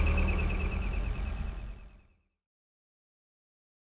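Propane-fuelled Caterpillar forklift engine running steadily with a low hum, while it runs rich with high CO and hydrocarbon readings: not burning all its fuel, so it needs tuning. The sound fades out quickly about two seconds in.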